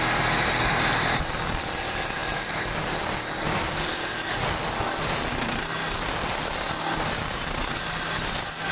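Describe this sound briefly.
Wood lathe spinning a square wooden blank while a hand-held turning tool cuts it round.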